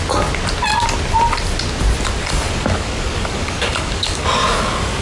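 Kitten suckling milk from a feeding bottle: faint, irregular small clicks and smacks of sucking on the rubber nipple, with a brief faint squeak about half a second in.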